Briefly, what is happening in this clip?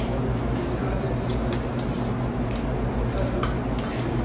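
Metal spoon tapping and scraping against stainless steel curry bowls, a scatter of light irregular clicks over a steady low hum.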